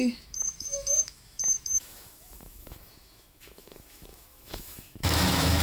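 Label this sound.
baby cry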